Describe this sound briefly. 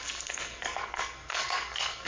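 Hard plastic toy packaging being handled and pried at: irregular clicks and crackles.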